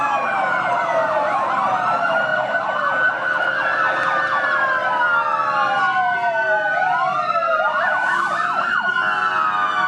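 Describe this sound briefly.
Several police motorcycle sirens wailing at once, their rising and falling sweeps overlapping without a break, with a steady held tone sounding underneath at times.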